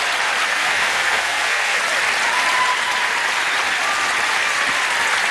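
Large audience applauding steadily, with a few voices calling out over the clapping.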